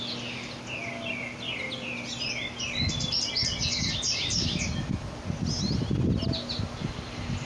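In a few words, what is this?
songbirds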